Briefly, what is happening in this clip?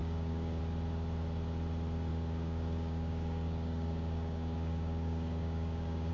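Cessna 172's piston engine and propeller running steadily in level cruise, a constant low drone heard inside the cabin.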